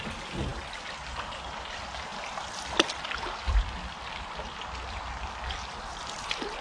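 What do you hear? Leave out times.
Canoe paddle strokes in the water.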